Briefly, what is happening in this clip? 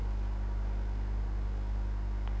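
Steady electrical mains hum picked up by the recording chain.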